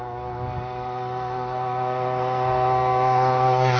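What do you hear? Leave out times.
Small 25cc two-stroke gas-trimmer engine on a motorized bicycle buzzing at steady high revs, growing louder as it approaches.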